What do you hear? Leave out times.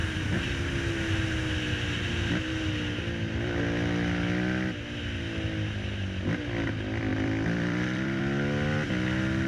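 Dinli 450 quad's single-cylinder four-stroke engine heard on board while riding, its revs stepping up and down with throttle and gear changes.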